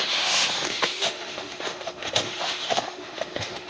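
Cardboard tripod box being handled and opened: a scraping rasp of cardboard through about the first second, then scattered light knocks and taps.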